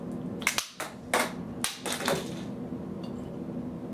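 Several short, sharp crinkling crackles of plastic being handled and squeezed in the hands, clustered from about half a second to two and a half seconds in, over a faint steady hum.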